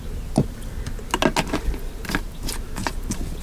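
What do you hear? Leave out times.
Light clicks and taps of a plastic soap bottle and pump tube against a glass dispenser as liquid hand soap is poured in.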